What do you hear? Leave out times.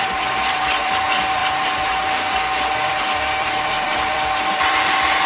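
Homemade motor-driven power hacksaw cutting through a square metal tube, its electric motor running with a steady whine under the scraping of the reciprocating blade.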